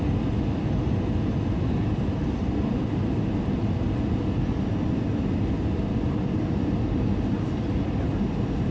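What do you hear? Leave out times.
Steady cabin noise of a passenger airplane on its landing approach: an even, low rumble of engines and rushing air heard from inside the cabin.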